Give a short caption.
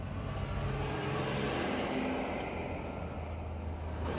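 A truck's diesel engine running steadily in a slow downhill crawl, heard from inside the cab, with road noise.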